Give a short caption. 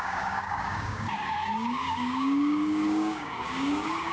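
Rear-wheel-drive BMW 3 Series cars drifting through tight corners, the engines revving up and down with each slide while the tyres squeal.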